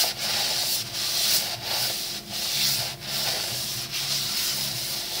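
Paper shop towel rubbed in repeated strokes, a bit more than one a second, against a freshly honed engine cylinder wall, wiping off honing-stone grit and metal shavings.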